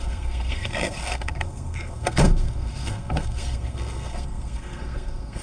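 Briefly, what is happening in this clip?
Small powder fire extinguisher being handled into a metal wire mounting bracket: light clicks and scrapes of the cylinder against the bracket.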